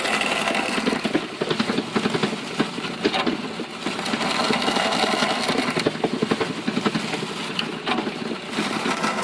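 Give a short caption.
Homebuilt sand muller running: a concrete roller and plows churning foundry sand in a cut-down steel barrel, driven by a Maytag washing-machine motor, making a grinding rattle.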